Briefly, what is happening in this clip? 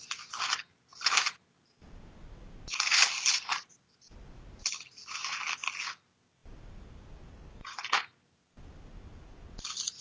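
Thin Bible pages rustling and crinkling in several short bursts as they are leafed through to find a passage.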